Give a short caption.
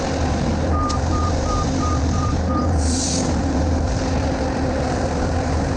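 Skid steer's diesel engine running steadily while its backup alarm beeps in short runs as it reverses.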